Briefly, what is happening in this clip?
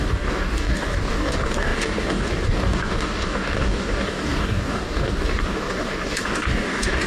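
Mountain bike riding on a muddy dirt trail.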